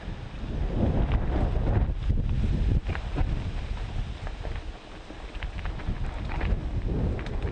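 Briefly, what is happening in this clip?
Wind buffeting a helmet-mounted camera's microphone during a mountain bike ride on a dirt singletrack, with tyre and trail rattle underneath.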